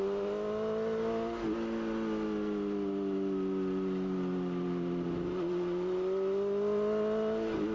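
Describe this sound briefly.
BMW S1000XR motorcycle's inline-four engine running under way. Its pitch rises and falls with the throttle.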